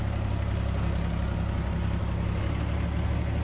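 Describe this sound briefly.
Diesel engine of a U445 DT 4x4 tractor running steadily under load while it pulls a rotary tiller through garden soil, heard from the driver's seat in the cab.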